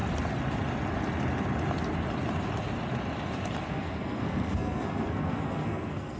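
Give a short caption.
Steady road and engine noise of a moving car, heard from inside the cabin: a low, even rumble.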